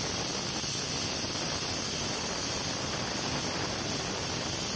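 JKARC Cut 80 IGBT inverter air plasma cutter cutting through steel plate: a steady, loud hiss of the plasma arc and compressed air blowing through the cut.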